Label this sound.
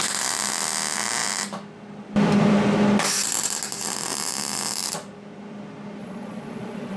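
welder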